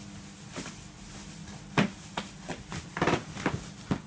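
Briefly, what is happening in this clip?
Handling noise: scattered light clicks and short rustles as a finger brushes the fabric of a mattress edge close to the microphone, over a low steady hum.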